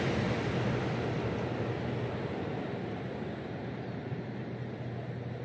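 Rushing noise of a CRRC high-speed electric train that has just passed at speed, fading steadily as it recedes, over a steady low hum.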